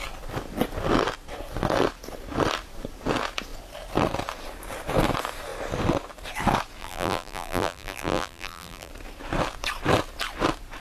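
Chewing and crunching mouthfuls of crushed, coloured ice: a fast, irregular run of crisp crunches.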